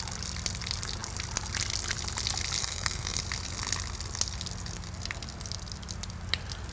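Water poured from a camp mug through a bandana used as a strainer, trickling and dripping through the cloth, heaviest around the middle.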